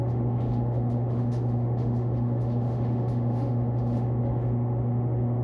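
Steady low machine hum with a faint pulsing tone above it, like a bathroom fan or appliance running.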